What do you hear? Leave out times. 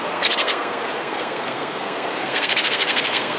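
Outdoor ambience: birds chirping over a steady background hiss, with occasional brief swells of noise and runs of rapid clicks.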